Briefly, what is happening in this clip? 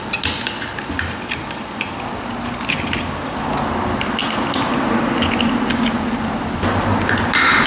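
Clicks, knocks and light rattles of lamp parts being handled as the lamp is reassembled: its metal base, wiring and plastic end cap.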